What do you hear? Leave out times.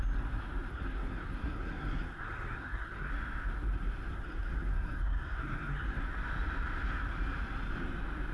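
Wind from flight under a paraglider rushing over the camera's microphone.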